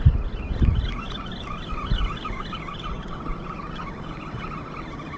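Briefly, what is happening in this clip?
Water splashing and trickling.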